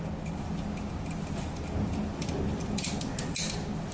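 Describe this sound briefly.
Small screwdriver working a tiny screw in a chrome metal lightsaber hilt: faint ticks.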